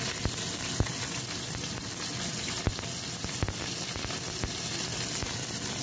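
Whole fish frying in hot oil in a wok: a steady sizzling hiss with several sharp pops of spattering oil scattered through it.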